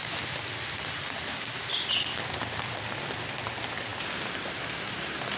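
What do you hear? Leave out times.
Steady rain falling, with the ticks of many single drops striking close by.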